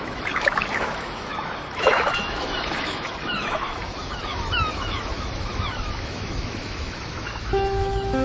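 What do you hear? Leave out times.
Many birds calling at once: a dense, overlapping chatter of short falling calls.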